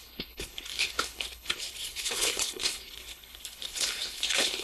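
Album packaging and inserts rustling and crinkling as they are handled, with irregular small clicks and crackles.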